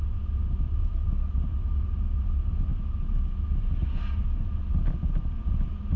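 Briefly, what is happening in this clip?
Car driving at speed: a steady low rumble of road and engine noise inside the cabin.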